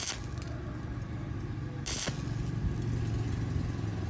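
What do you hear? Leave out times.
Stick arc welding on a thin round steel pipe joint, the electrode struck in short bursts.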